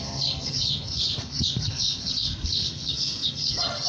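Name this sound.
chicken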